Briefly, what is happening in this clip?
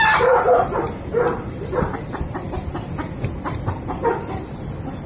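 Farm animals calling in the background in short, repeated calls.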